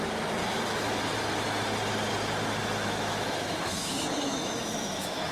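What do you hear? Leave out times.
A retired 1995 HME fire engine's diesel engine idling steadily.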